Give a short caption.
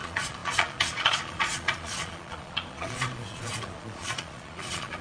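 Hand-work scraping and rubbing on the engine's metal underside: a string of short, irregular scraping strokes.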